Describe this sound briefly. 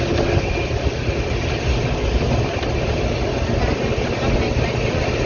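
Steady low rumble and running noise of an Indian express passenger train, with no distinct horn, clank or other single event standing out.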